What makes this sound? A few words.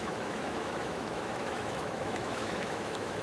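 water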